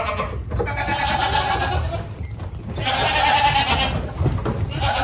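Goat kids bleating, about four wavering calls of around a second each, some overlapping.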